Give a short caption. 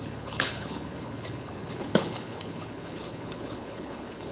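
Hand-eating sounds: fingers mixing rice and curry on a plate, and chewing with a few sharp wet mouth clicks and smacks.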